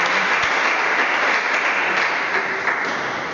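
Spectators applauding a won point, the clapping tapering off near the end.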